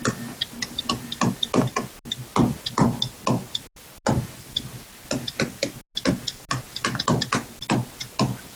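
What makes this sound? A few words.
clicks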